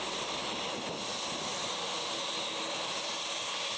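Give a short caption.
Turbofan engines of an Embraer E195 airliner running close by as it taxis on the runway. The jet whine is loud and steady, with several high tones over a broad hiss.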